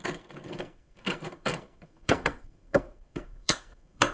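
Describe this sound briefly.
Plastic Lego Technic pieces clicking, snapping and knocking as beams are pressed onto a rail over a chain track: an irregular, fast series of sharp clicks.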